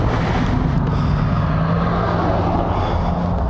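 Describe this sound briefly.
Suzuki GSX-R600 inline-four engine idling with a steady, slightly wavering low hum, under street noise.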